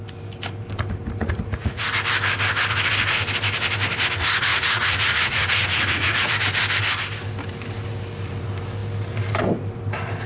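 A baren rubbed briskly back and forth over a sheet of printmaking paper laid on an inked gel printing plate, a dense scrubbing hiss of rapid strokes lasting about five seconds, pressing the paint through onto the paper to pull a monoprint. Light paper rustles and taps come before it as the sheet is laid down.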